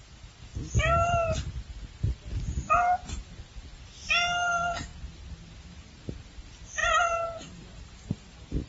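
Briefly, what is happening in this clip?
Black long-haired domestic cat meowing repeatedly.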